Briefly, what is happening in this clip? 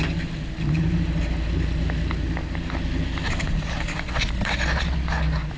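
Boat engines running, the engine note coming and going in stretches over a constant low rumble, with wind and water rushing past.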